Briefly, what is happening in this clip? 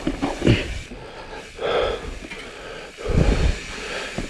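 A mountain bike riding over rough rock, its tyres rolling and the bike rattling, with irregular sharp knocks and thumps as the wheels hit and drop off rock ledges.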